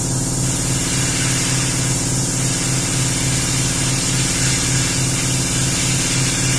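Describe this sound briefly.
Airbrush spraying paint onto a motorcycle wheel: a steady airy hiss over a low hum.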